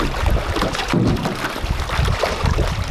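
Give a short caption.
Wind buffeting the microphone, over splashing and irregular knocks as an aluminium canoe is pushed out through shallow water over stones by someone wading alongside.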